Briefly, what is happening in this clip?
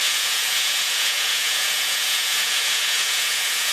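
Hypertherm Powermax45 XP handheld plasma torch gouging out a weld.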